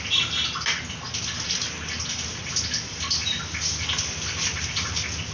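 Water splashing and dripping as a wet Lhasa Apso is doused and rubbed down by hand during a bath, with one sharp knock about a second in.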